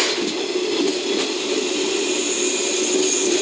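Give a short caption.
JR West 113-series electric train running past close by, its wheels and motors getting steadily louder with a steady low whine.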